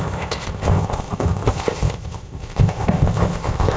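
Fingers picking and scratching at the cellophane wrap and cardboard of a sealed trading-card hobby box, giving an irregular string of small clicks and taps. The wrapped box is proving hard to open.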